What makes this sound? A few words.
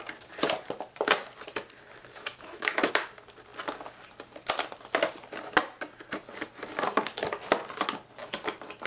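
plastic packaging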